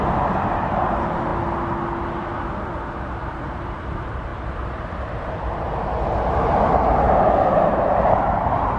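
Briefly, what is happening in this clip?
Jet airliners taxiing, their turbofan engines running at low power: a steady rushing engine noise that swells and fades as the aircraft move past.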